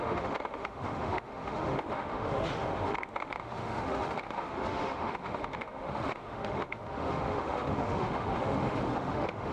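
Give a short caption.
Bicycle rolling along a paved bike path: steady tyre and wind rumble with frequent small rattling knocks from bumps in the path.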